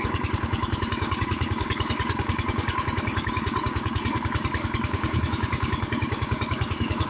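Small engine idling steadily, an even low beat of about ten pulses a second.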